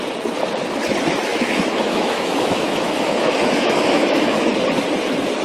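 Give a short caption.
Sea water washing and trickling among shoreline rocks, a steady even rush of water.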